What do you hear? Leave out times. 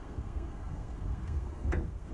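Low, uneven rumble of wind on the microphone, with a few light clicks and knocks as a pickup's plastic tail light housing is pushed back into its pocket.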